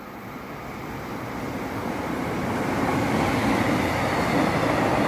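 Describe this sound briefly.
Freight train of covered wagons running past on the main line, a steady rolling rumble of wheels on rail.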